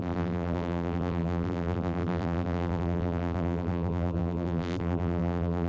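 Wind buffeting the microphone: a loud, steady rushing roar with no breaks.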